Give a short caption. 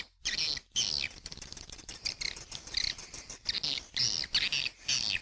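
Edible-nest swiftlets twittering in a dense, fast chatter of high chirps, broken by many short gaps. This is a swiftlet lure call (suara panggil walet), the recording played at nesting houses to draw swiftlets in.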